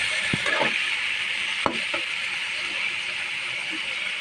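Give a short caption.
Crab pieces sizzling in a hot pan of sautéed garlic and onion.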